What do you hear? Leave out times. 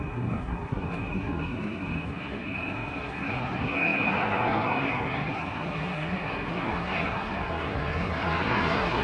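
Boeing 787 twin-engine jet airliner on final approach with gear down.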